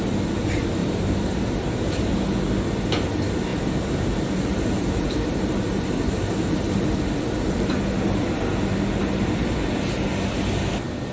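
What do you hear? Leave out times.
Steady hum of running machinery with a constant low drone.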